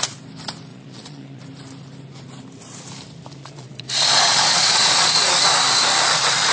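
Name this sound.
power saw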